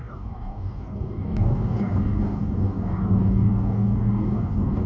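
Car engine and road noise heard from inside the cabin as the car pulls away and speeds up, with the low engine hum growing louder about one and a half seconds in.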